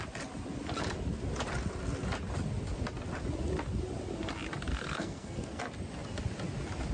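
Footsteps on a woven bamboo footbridge, the slats clacking and creaking in irregular knocks with each step, over a low rumble of wind on the microphone.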